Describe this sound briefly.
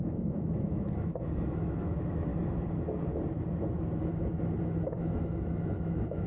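Sotetsu 9000 series electric train running along the line, heard from inside the car: a steady hum from the Hitachi IGBT-controlled traction motors and right-angle cardan gearing over continuous rolling and track noise.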